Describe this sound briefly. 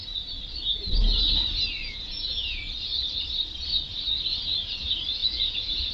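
Small finches (Eurasian siskins and common redpolls) twittering continuously in rapid, high-pitched chirps.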